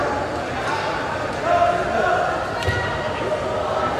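Arena hall ambience with faint, indistinct voices, and a dull thud about three seconds in from the athlete's foot landing or stamping on the competition carpet.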